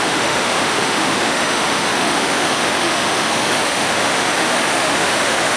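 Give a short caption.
River rapids: white water rushing steadily over a shallow, rocky riverbed.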